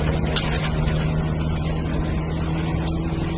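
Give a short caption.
VW Golf rally car engine running at steady high revs at speed on a gravel stage, with gravel clicking against the car.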